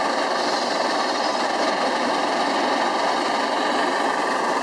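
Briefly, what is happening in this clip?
Pence Bull Pup steam tractor running, its steam-shovel swing engine driving an early crossmount gas-tractor transmission.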